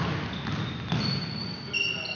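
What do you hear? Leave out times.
Basketball bouncing on a gym's hardwood floor and sneakers squeaking in short high chirps as players run and cut.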